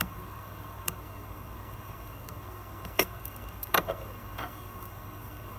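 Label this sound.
tweezers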